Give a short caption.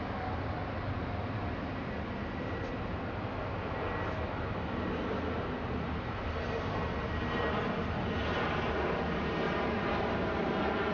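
Jet airliner's turbofan engines at takeoff thrust during the takeoff roll.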